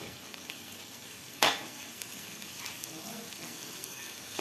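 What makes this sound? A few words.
frying food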